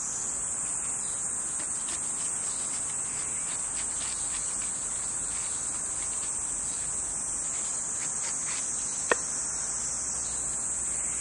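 A steady, high-pitched chorus of insects, unbroken throughout. A single sharp click stands out about nine seconds in.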